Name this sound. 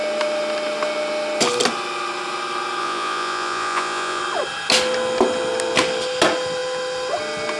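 ribbon cutter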